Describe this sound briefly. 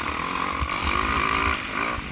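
Yamaha YZ450F motocross bike's single-cylinder four-stroke engine, heard from on board, revving up and falling off again and again as the rider accelerates and shifts around the track, with wind noise over the microphone and occasional knocks from bumps.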